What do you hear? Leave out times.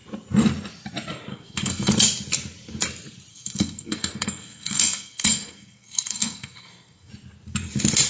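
Steel wire-twisting pliers and stiff safety wire handled against a small metal block: irregular metallic clicks, clinks and rattles as the wire is worked through the screw heads and twisted.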